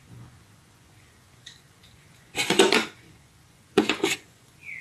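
Plastic makeup case and its trays being handled: a quick clatter of clicks about two and a half seconds in, and a shorter one at about four seconds.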